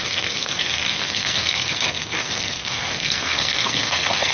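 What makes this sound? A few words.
hose water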